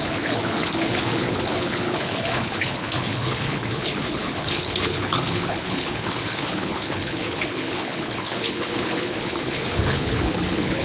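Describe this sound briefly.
Steady rain falling, with many sharp drops dripping and splashing onto wet ground.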